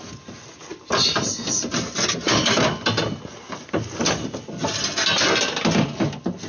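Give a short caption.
Fuel tank being tilted and shifted on a floor jack under an SUV: an irregular run of scraping, knocking and clattering as it is worked against the underbody.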